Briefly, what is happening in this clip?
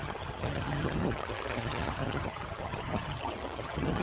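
Running water of a salmon brook rushing steadily.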